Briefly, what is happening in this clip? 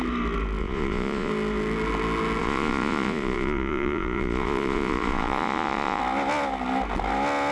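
2016 Aprilia Tuono V4 1100 Factory's V4 engine, breathing through a baffled Austin Racing GP1R silencer, heard from on board at track speed. The engine pitch climbs and drops repeatedly through the gears, with stretches of lower pitch between the climbs.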